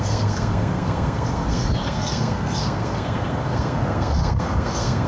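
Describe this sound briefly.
House sparrows chirping: short, high chirps in quick runs, over and over.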